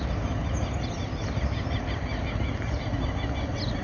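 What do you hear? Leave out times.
Birds chirping again and again over a low, steady rumble, with a small motorcycle riding slowly at a distance.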